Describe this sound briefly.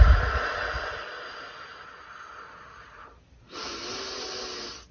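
A woman taking slow, deep cleansing breaths: three long, louder breaths out, each opening with a low thump of air on the microphone and fading away, with shorter, quieter breaths in between them.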